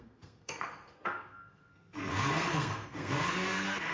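Small electric countertop blender puréeing pandan leaves with water: a few light knocks at first, then about two seconds in the motor starts and runs in two short goes, its pitch rising as it spins up and falling as it slows, with a brief dip between them.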